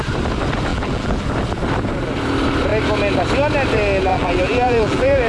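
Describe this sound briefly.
Motorcycle riding along at road speed: the engine running steadily under heavy wind noise on the microphone.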